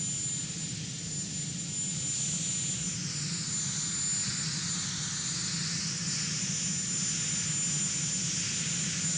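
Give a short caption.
Marine One, a Sikorsky VH-3 Sea King helicopter, running on the ground with its twin turboshaft engines: a steady high turbine whine over a low rumble.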